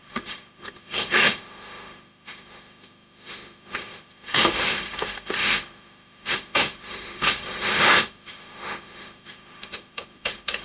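Irregular clicking and rustling of small metal car parts and tools being handled, with a sharp clack about four and a half seconds in followed by a short scrape.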